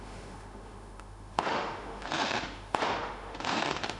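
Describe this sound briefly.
Fireworks going off in a series of sharp bangs, each trailing away in an echo. The bangs come in clusters.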